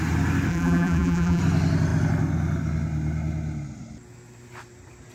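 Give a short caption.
Straight-piped LML Duramax 6.6 L turbo-diesel V8 in a GMC 2500 pickup running loud.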